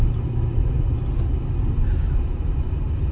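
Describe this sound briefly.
Pickup truck driving slowly: a low, steady rumble of engine and tyres on the road.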